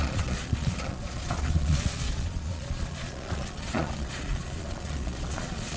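A few knocks as raw cow legs are set down on a metal grill grate, the sharpest about three and a half seconds in, over a steady low rumble.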